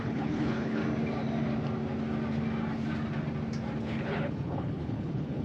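Commercial fishing boat's engine running steadily: a continuous low drone with a steady hum that fades out about four and a half seconds in.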